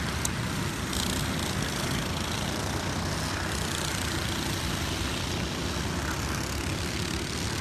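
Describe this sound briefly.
Racing kart engines running as karts lap the circuit, a steady buzzing drone whose pitch swells and fades as the karts pass and change speed.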